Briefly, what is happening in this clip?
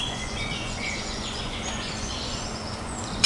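Metal clinks and knocks of a skimmer against a pot of boiling beef tongues.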